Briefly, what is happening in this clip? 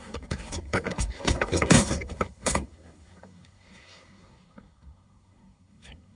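Radio module and plastic wiring connectors being handled and set back into a truck's dash cavity.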